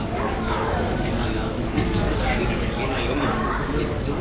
Berlin, Kotti, Bodegga di Gelato - Bodegga di Gelato, 15.07.07, 21:30
Eisdiele, Abend, ruhiger Winkel an einem unruhigen Ort
ice cream parlour, quiet corner at an unquiet place